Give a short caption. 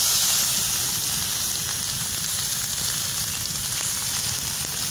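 Steak with herb butter sizzling on a hot griddle plate over coals.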